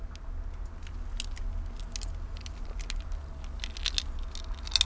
sonopoetic path - broken maple tree
Maribor, Slovenia, 3 February